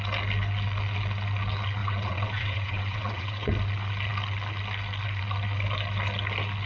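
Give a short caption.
Water trickling steadily down the strands of a small plaster tabletop waterfall fountain into its basin, with a steady low hum underneath and a few faint ticks.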